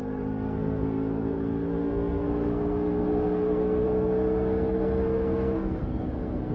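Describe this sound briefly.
Ducati Multistrada V4 Rally's 1158 cc V4 Granturismo engine under hard acceleration.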